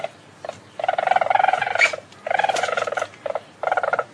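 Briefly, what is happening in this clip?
A small mustelid of the weasel family giving a string of rapid, pulsed trilling calls.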